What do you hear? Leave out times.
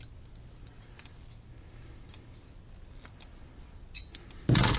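Clicks and knocks from parts and hand tools being handled on a workbench around an open plastic fence-charger case and its capacitor.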